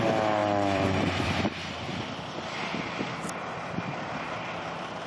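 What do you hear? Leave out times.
Air Tractor AT-502 crop-duster's turboprop engine and propeller, heard as the plane makes low passes.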